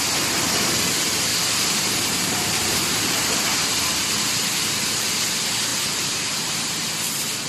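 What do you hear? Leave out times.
Steady machine noise from an automatic steel wire mesh welding machine running in production: an even hiss with a low hum underneath and no distinct strokes.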